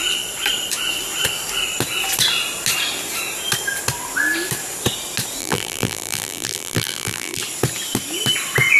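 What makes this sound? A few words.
hoe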